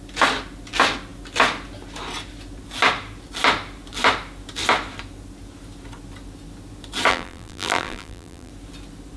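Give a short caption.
Kitchen knife slicing through Korean radish and onion onto a wooden cutting board: a series of sharp knocks as the blade hits the board.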